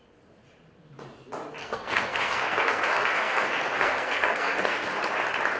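Audience applause breaking out about one and a half seconds in and quickly building to a steady level.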